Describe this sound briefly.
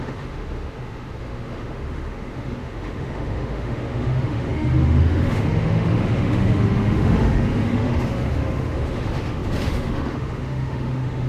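Mercedes-Benz O405GN² articulated bus's diesel engine running while the bus is under way.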